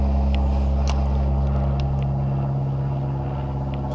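Boat motor running with a steady low hum, with a few faint ticks.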